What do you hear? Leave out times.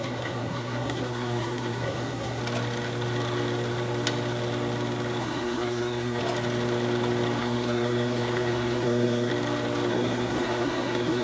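Electric motor of a metal-cutting saw running with a steady hum made of several held tones.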